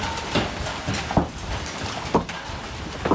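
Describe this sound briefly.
Hailstorm: a steady downpour of rain and hail, with frequent irregular sharp knocks of hailstones hitting hard surfaces.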